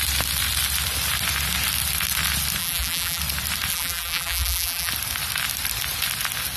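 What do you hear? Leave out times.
Spinach adai batter sizzling on a hot oiled pan over a wood fire.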